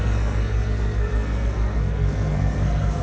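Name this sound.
road roller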